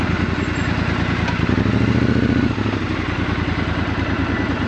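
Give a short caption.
Triumph Scrambler 1200 XC's parallel-twin engine idling steadily at a standstill.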